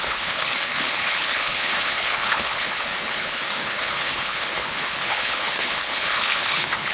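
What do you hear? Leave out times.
Sweet potato stems sizzling as they are stir-fried in oil, steadily, while two wooden spatulas toss them in the pan with small scattered clicks of wood against the pan.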